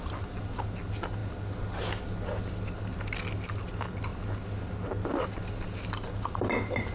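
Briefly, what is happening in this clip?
Close-miked ASMR eating of spicy beef bone marrow: chewing and biting with many short, sharp mouth clicks, over a steady low hum.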